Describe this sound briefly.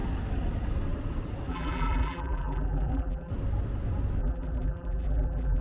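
Street traffic: a steady rumble of passing vehicles.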